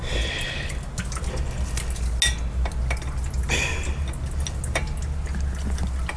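Scattered light ticks and taps of work under a car, with one sharp click about two seconds in and a couple of breaths.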